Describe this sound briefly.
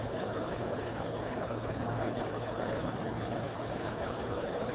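Boat engine running with a steady low drone over a haze of water and wind noise.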